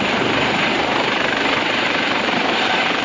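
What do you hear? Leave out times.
Helicopter's turbine engines and main rotor running close by as it sets down on and lifts off a ship's flight deck. The sound is a loud, steady noise with a thin high turbine whine on top.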